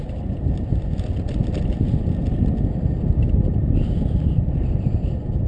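Bicycle riding along a paved path: a steady low rumble of wind on the microphone mixed with tyres rolling on the asphalt.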